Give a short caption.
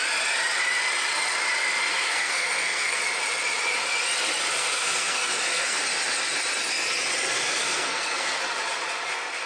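Brushless electric motor and drivetrain of a Traxxas Summit RC monster truck, fitted with a Tekin T8 2150kv motor, whining under throttle as the truck drives.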